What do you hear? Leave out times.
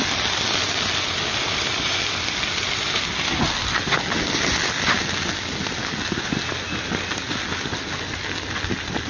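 Water from a garden hose spraying onto the smouldering ashes and hot burnt cable, with a steady hiss and sizzle and scattered small crackles as the embers are quenched. It grows slightly quieter as the fire is put out.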